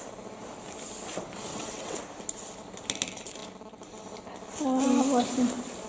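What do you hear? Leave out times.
Soft rustling and a few small clicks as children handle board-game pieces on a wooden table.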